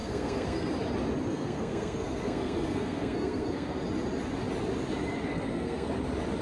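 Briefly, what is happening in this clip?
Budd R32 subway train running into the station: a loud, steady rumble of steel wheels on rail.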